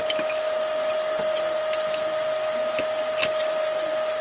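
Small screwdriver turning a Phillips screw out of a model locomotive's motor: a few faint scattered clicks, two sharper ones about three seconds in, over a steady hum.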